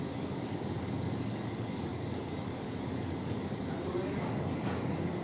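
Steady machinery noise, an even rumbling hiss with no rhythm, from dairy equipment such as a bulk milk cooler running.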